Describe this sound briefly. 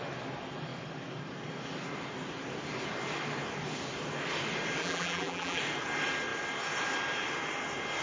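A business jet's rear-mounted jet engines run at low taxi power, a steady loud rush with high whistling whine.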